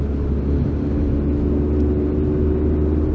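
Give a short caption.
Car driving at speed, heard from inside the cabin: a steady engine drone with tyre and road rumble.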